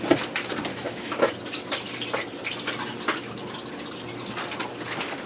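Water draining and dripping from a plastic bag of peeled, diced russet potatoes, in irregular drips and small splashes. A faint steady hum lies beneath.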